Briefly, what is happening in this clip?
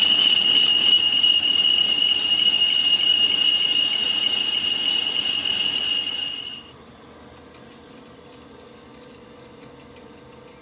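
Metal lathe boring tool cutting inside the bore of a spinning steel gear.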